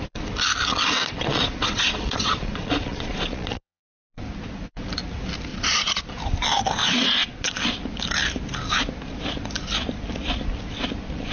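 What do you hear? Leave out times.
Thick, snowy freezer frost being pressed and crunched, a continuous run of crisp, squeaky crunches and scrapes.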